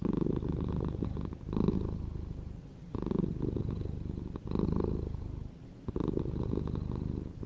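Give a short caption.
A domestic cat purring.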